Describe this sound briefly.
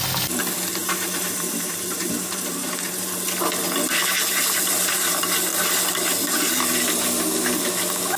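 Crab pieces sizzling as they fry in hot oil in a pot, stirred now and then.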